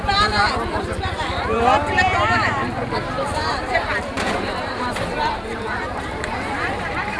Saundatti, Main street, Vegetables market
India, Karnataka, Market, Vegetables, Crowd, Binaural
Karnataka, India, 23 February 2011, 17:11